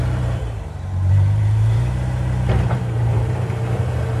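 Tractor engine running steadily, dipping about a second in and then picking up again, with a brief click near the middle.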